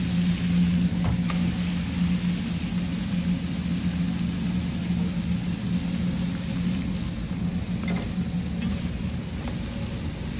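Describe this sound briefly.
Meat, onions and nopales sizzling and frying on a flat-top griddle: a steady hiss over a constant low hum, with a few light clicks of a metal spatula.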